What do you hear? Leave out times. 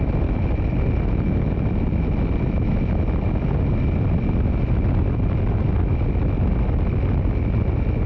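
Dirt bike engine running steadily at cruising speed, about 60–70 km/h on a gravel road, mixed with wind noise on the microphone and tyre rumble. A thin, steady high whine runs through it.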